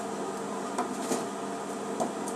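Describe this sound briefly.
Large fish knife chopping through fish on a cutting board.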